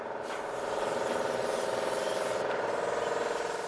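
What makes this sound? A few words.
spray gun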